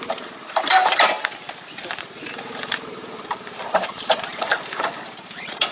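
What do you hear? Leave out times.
Small motorcycle engines running at idle.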